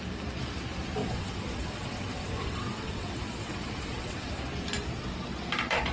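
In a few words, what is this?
frying pan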